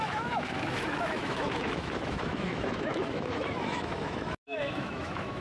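Babble of many voices talking and calling over one another. The sound cuts out completely for a moment a little under four and a half seconds in.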